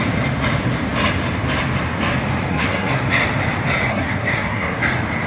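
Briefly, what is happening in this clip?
Double-stack intermodal well cars of a freight train rolling past close by: a steady rumble of steel wheels on rail with clickety-clack over the rail joints.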